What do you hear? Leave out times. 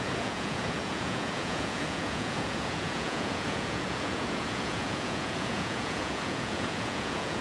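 Waterfall pouring over rock ledges into a plunge pool: a loud, steady rush of falling water.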